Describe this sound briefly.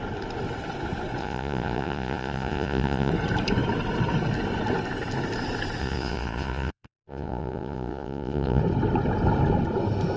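Muffled underwater sound through a GoPro's housing.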